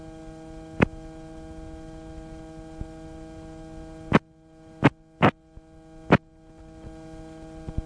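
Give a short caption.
Steady electrical-sounding hum with evenly spaced overtones, heard through the helicopter's headset intercom audio rather than as open cockpit noise.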